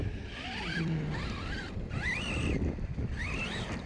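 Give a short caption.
Redcat Kaiju's brushless electric motor whining up and down in pitch in several quick bursts as the RC truck is driven hard on the throttle, over a steady low rumble.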